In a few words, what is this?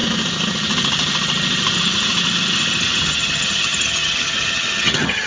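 hole saw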